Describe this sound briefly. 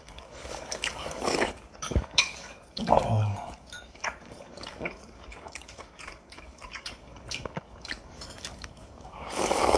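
Close-miked eating: chewing and biting into food, with frequent light clicks of metal chopsticks and spoons against dishes and several louder mouthfuls.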